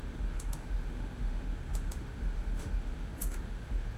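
Several faint, sharp clicks at irregular intervals over a low, steady room rumble.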